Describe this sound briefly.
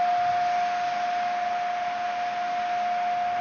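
Czech Railways class 471 CityElefant double-deck electric multiple unit at a station.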